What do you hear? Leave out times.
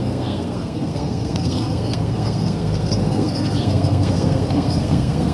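VW Beetle with a 2.0-litre Transporter engine running as it drives closer, a steady low engine hum that slowly grows louder.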